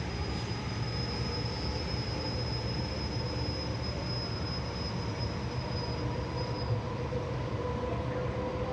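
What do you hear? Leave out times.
MTR M-Train metro car pulling away and gathering speed: a steady rumble of wheels and running gear, with the traction motors' whine rising slowly in several tones.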